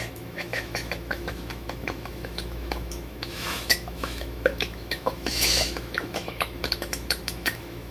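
Rapid, irregular tapping on a phone's touchscreen, several sharp taps a second, with a couple of short breathy rustles in the middle.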